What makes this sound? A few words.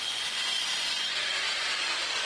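angle grinder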